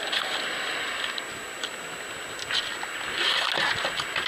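A sheepshead flopping and slapping on a boat deck: a few quick slaps at the start and a louder cluster of them about three and a half seconds in.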